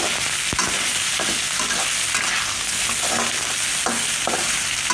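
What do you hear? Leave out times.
Pork belly and sliced red onions sizzling in a wok.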